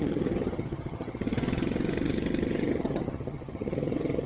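Motorcycle engine of a sidecar cargo tricycle running as it rides slowly past, with an even pulsing beat that swells louder three times and eases off near the end.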